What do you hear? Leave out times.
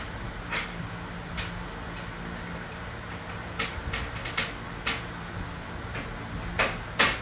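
About ten sharp, irregular clicks and knocks of small hard objects being handled.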